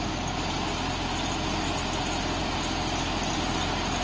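Tracked rice combine harvester's diesel engine idling steadily with a low, even drone.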